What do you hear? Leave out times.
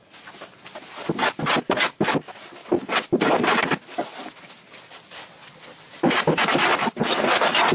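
Wood rubbing and scraping along the edge of a plywood cabinet in rough, repeated strokes, with a few knocks among them.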